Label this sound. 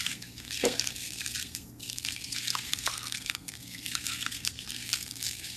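paper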